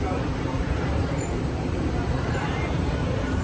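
Steady low rumble of a Radiator Springs Racers ride car creeping forward through the loading station, with indistinct voices.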